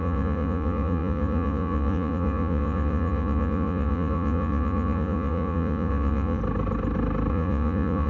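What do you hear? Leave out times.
Scooter engine idling steadily, picked up close by a microphone on the scooter itself.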